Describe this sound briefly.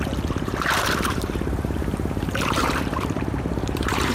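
Bare feet wading slowly through shallow seawater.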